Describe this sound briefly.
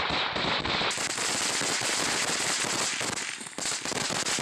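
Ground fountain fireworks spraying sparks.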